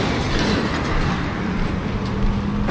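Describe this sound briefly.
A road vehicle passing close by.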